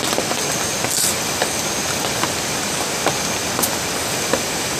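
Light, scattered clicks and clinks of people eating by hand from plates and dishes, over a steady background hiss.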